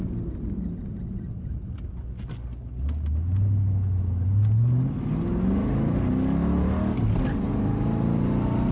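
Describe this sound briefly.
Fox-body Ford Mustang GT's 5.0 V8, heard from inside the cabin: the engine note falls as the car slows for a normal stop.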